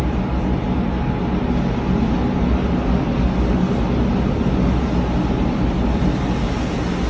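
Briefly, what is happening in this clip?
Steady low rumble of cruise ship machinery, with a faint hum under an even hiss.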